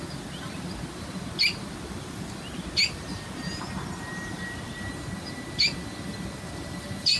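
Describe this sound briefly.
Barn swallow chirping.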